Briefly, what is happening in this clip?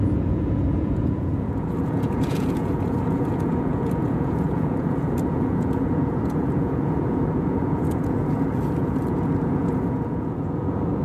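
Steady engine and air noise inside an airliner cabin during the climb after takeoff, a low even rumble with a thin steady whine over it.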